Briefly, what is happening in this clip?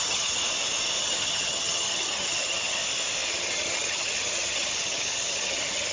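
Black & Decker sidewinder circular saw with a segmented diamond blade cutting concrete wet, a loud steady grinding whine.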